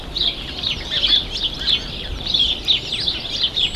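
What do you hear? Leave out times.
A flock of small songbirds chirping and twittering without a break, many calls overlapping.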